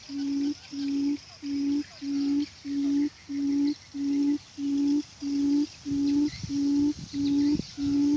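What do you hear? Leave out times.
Buttonquail call played on a loop as a trap lure.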